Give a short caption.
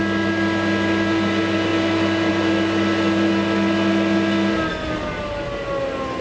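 Traction elevator drive whine heard from inside the car.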